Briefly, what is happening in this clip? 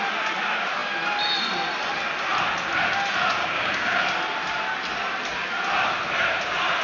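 Steady din of a football stadium crowd, a dense mix of many voices.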